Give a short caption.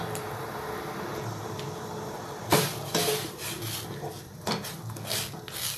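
Flat metal spatula stirring broccoli florets blanching in boiling water in a stainless steel bowl, knocking and scraping against the bowl in irregular clinks.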